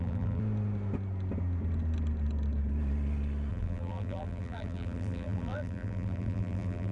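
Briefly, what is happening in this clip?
Engine of a turbocharged VW Gol revving hard under acceleration, heard from inside the cabin.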